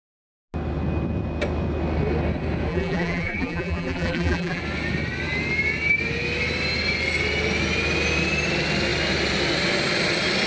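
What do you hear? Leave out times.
Fairchild Metroliner's Garrett TPE331 turboprop engine starting up.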